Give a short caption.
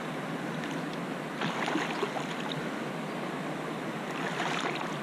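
Shallow river water flowing and lapping right at the camera.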